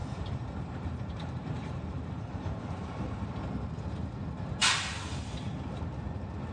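Small V22 diesel shunting locomotive running along the track with a steady low engine rumble. About four and a half seconds in, a sudden short hiss of compressed air cuts in and fades within a second.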